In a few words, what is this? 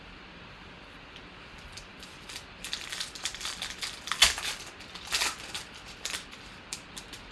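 card pack wrapper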